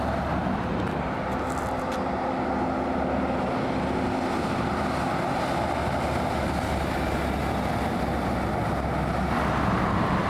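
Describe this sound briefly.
Heavy diesel trucks driving past one after another on a road, their engines running steadily under road traffic noise.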